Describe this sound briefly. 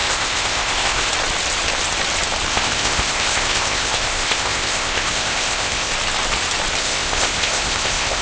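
Steady rain falling, a constant even hiss.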